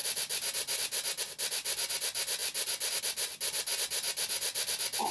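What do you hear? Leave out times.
GhostTube spirit-box sweep.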